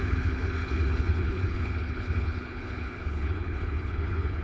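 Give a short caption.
Truck's diesel engine and tyre noise heard from inside the cab while cruising on a motorway: a steady deep rumble with a fainter engine hum that shifts a little in pitch.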